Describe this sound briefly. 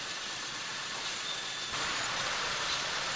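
Steady outdoor background noise with indistinct voices and a thin steady whine.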